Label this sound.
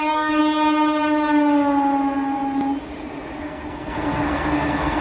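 train horn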